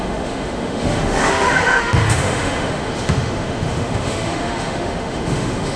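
Volleyball rally in a large gym hall: sharp slaps of hands and arms striking the ball, echoing in the hall. The loudest hit comes about one and a half seconds in, and there are further hits near the middle and the end.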